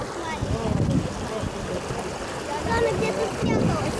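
Water running steadily over rocks in a shallow artificial cascade stream, with short bursts of voices over it, the loudest near the end.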